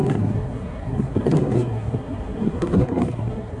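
Inside a car stopped in heavy rain: a steady cabin rumble with rain on the car, a windshield wiper sweeping across near the start, and a few short knocks about every second and a half.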